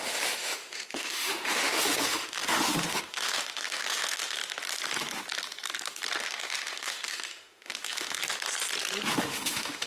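Packaging crinkling and rustling in irregular bursts as items are handled and pulled out, with short pauses about seven and a half seconds in and near the end.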